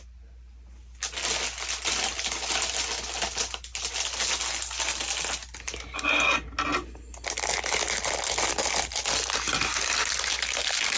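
Clear plastic packaging bag crinkling and rustling as it is handled, starting about a second in and getting louder near the end.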